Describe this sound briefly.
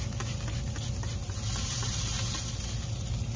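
Steady hiss with scattered small crackles from inside a Green Mountain Grills pellet smoker with its lid open on a cooking brisket, over a low steady hum.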